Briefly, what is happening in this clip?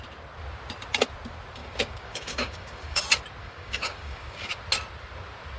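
Light metal clinks and taps from a small aluminium camping kettle, its lid and a metal cup knocking on a wire grate on top of a wood stove.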